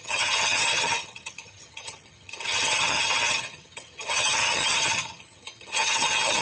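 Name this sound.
chain hoist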